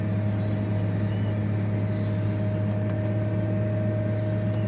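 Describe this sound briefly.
Diesel engine of a Vögele tracked asphalt paver running steadily at constant speed while it lays hot asphalt.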